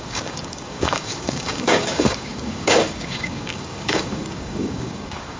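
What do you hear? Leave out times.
Wood fire burning in a metal fire pit, crackling softly with about half a dozen sharp pops at irregular gaps.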